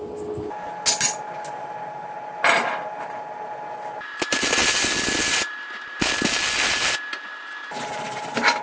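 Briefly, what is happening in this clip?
Stick (arc) welder laying short tack welds on steel.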